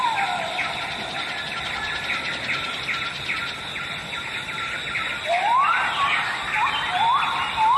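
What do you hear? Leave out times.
Birds calling: repeated whistled notes that swoop up or down in pitch, over a dense chatter of rapid chirps and a steady high tone.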